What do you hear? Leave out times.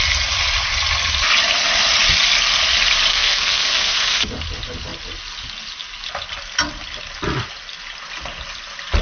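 Pieces of raw chicken sizzling in hot oil in a frying pan.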